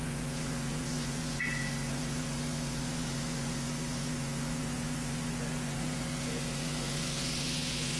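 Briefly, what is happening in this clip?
Steady electrical mains hum picked up by the sound system.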